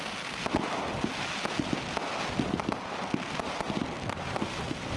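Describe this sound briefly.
Professional fireworks display firing continuously: a dense run of shots and crackling star bursts, with many sharp bangs throughout and no break.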